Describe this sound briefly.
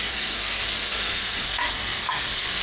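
Chopped vegetables sizzling as they sauté in oil in a pan, stirred with a wooden spatula: a steady frying hiss with the scrape of stirring.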